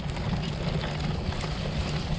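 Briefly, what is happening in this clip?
Steady rumble of wind buffeting the microphone while a cyclocross bike is ridden at race pace over rough ground, with scattered faint clicks and rattles.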